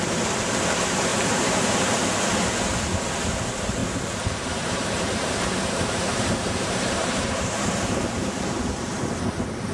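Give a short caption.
Whitewater rushing steadily down a cascade between lagoons, running high with the overflow after heavy winter rains.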